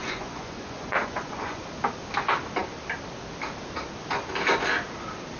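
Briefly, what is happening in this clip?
Irregular small clicks and taps of hands handling an LED front light and its wiring while fitting them to a children's quad bike.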